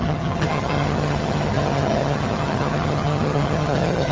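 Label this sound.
vehicle engine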